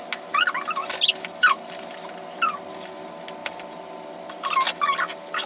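Irregular short squeaks of clear plastic gloves rubbing on a plastic hair-dye bottle, some sliding down in pitch, over a steady hum.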